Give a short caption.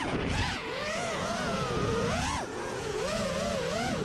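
FPV freestyle quadcopter's brushless motors and propellers whining, the pitch swooping up and down with every change of throttle, over steady wind noise as heard from the onboard camera.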